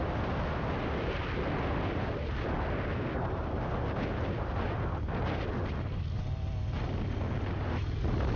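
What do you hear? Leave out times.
Harley-Davidson Low Rider S V-twin running on the road, mixed with heavy wind rush on the microphone.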